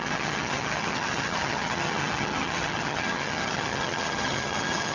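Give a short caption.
Freight train of tank-container wagons rolling past on the rails, with its BLS Re 425 electric locomotive pushing at the rear.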